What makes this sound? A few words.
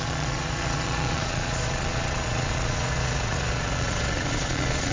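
pressure washer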